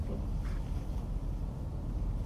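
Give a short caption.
Steady low rumble of wind and moving river water around a boat, with a few faint clicks and short stretches of higher hiss.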